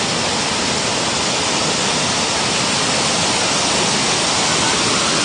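Steady rushing noise of tsunami seawater and surf, even throughout with no separate crashes or other events.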